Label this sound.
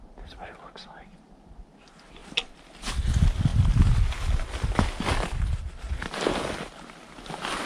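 footsteps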